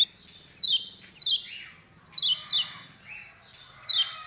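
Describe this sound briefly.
Kecial kuning (Lombok yellow white-eye, a Zosterops) giving sharp, high 'ciak ciak' chirps in quick runs of short down-slurred notes.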